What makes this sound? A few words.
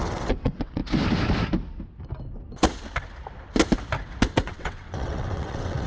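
autocannon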